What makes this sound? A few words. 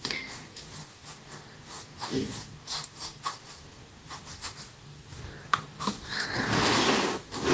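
cloth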